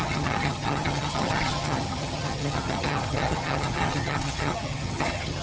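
Chopped meat sizzling on a large wire-mesh grill, with metal tongs and a spatula clicking and scraping against the mesh again and again as the pieces are tossed.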